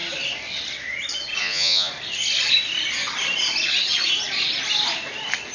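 Many small birds chirping at once, a dense chorus of quick high chirps and short trills overlapping one another.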